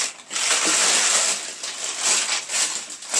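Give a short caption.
Grey gift wrapping crinkling and rustling in bursts as a small present is torn open and the wrapping pulled off by hand.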